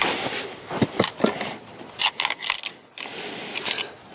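A string of sharp metallic clicks and rattles from a Savage Axis bolt-action rifle in 300 Blackout being worked by hand and tipped up to shake out spent brass cases that failed to eject, some with a brief ringing clink of brass.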